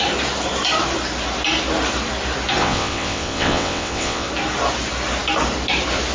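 A wooden spatula knocking and scraping against a frying pan while rice noodles are stirred, in irregular light taps about one every half second to a second.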